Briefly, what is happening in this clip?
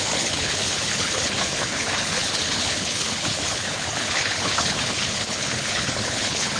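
Heavy wind-driven rain pouring down in a steady, even rush.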